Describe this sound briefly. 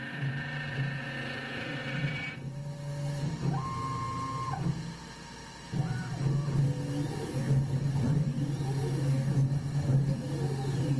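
Tormach PCNC 1100 CNC mill thread-milling an aluminium bar with a 60-degree single-form V cutter under coolant spray: the spindle and cutter run with a steady machine whine and a repeating rising-and-falling sweep as the cutter circles the bar.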